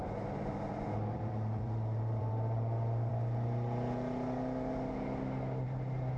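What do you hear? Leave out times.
Endurance race car's engine heard from inside the cockpit, running hard on track. Its pitch climbs and drops back several times with throttle and gear changes.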